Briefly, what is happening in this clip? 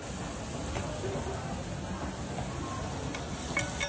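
Squid rings, shrimp and vegetables sizzling as they fry in a pan.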